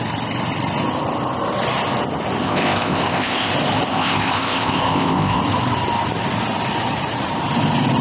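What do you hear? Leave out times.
Engine and road noise heard from a moving motorbike or tricycle in town traffic, a steady rumble with a faint wavering engine whine.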